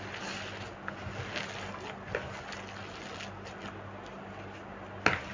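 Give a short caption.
A gloved hand kneading and squeezing a moist grated-carrot mixture in a plastic bowl, with soft squishing and a few sharp knocks.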